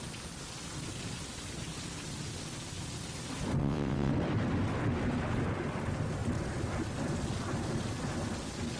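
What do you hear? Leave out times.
Heavy rain pouring steadily in a thunderstorm.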